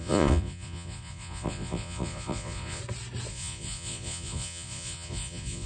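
A paper towel rubbing across a whiteboard as it is wiped clean, a faint, scratchy rubbing with small ticks. There is one loud thump about half a second in.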